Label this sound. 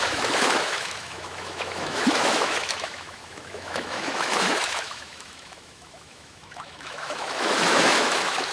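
sea waves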